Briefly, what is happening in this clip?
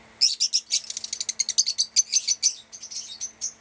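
Lovebirds chirping in rapid, high-pitched bursts that come and go, with a few sharp clicks among them, over a faint steady low hum.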